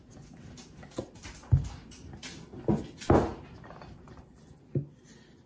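Wooden rolling pin rolling pie dough on a floured wooden board, with a soft rustle and several dull knocks of the pin against the board, the loudest about one and three seconds in.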